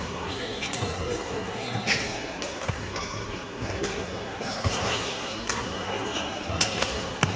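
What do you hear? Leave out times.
Court shoes thudding and squeaking on a sports-hall floor as a badminton player runs a footwork drill, the steps echoing in the hall. A steady low hum runs underneath.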